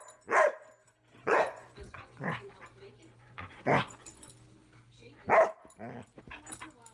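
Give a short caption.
Airedale terrier barking in play: about ten short, loud barks at uneven spacing.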